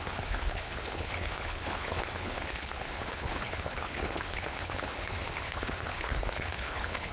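Rain falling on wet leaf litter, many small drops ticking irregularly over a steady patter, with a low rumble underneath.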